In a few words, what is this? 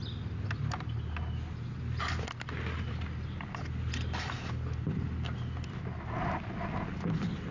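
ambience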